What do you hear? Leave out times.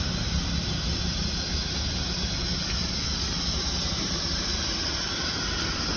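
Steady hiss of a gas burner flame under a cooking pot.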